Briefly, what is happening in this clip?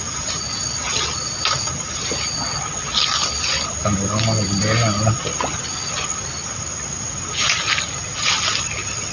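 Insects droning in a steady, high-pitched chorus.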